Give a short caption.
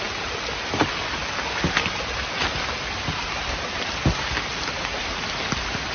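Light rain falling: a steady hiss with scattered, irregular ticks of single drops.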